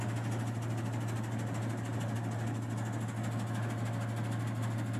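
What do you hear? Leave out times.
New Holland 1545 combine harvester running steadily while cutting rice: a steady diesel drone mixed with the clatter of the header and threshing machinery.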